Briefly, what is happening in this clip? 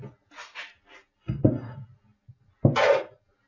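A few short, scattered knocks and rubs of a 316 stainless steel bar being handled on a floured worktop, used in place of a rolling pin for pastry dough.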